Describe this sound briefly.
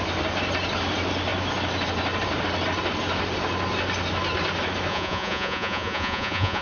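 Caterpillar 385C excavator's diesel engine running steadily, rising in pitch a few times as it works the boom and swing.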